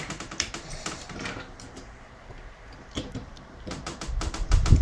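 Toy parts of a Bandai GX-31V Voltes V figure clicking and rattling as the chest piece is pressed and pegged onto the waist, a run of quick small clicks, with a dull handling rumble from about four seconds in.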